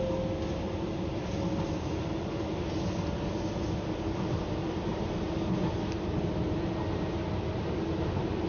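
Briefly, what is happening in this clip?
Docklands Light Railway train in motion, heard from inside the front car: a continuous rumble of wheels on track under a whine from the traction motors that drifts slowly in pitch, with a few short knocks as the wheels run over rail joints.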